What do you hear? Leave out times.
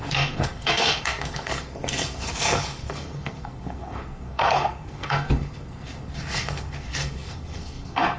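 A hockey card hobby box and its rigid lid and inner case being handled and set down on a glass counter: irregular taps, knocks and short scrapes, with a few quieter gaps.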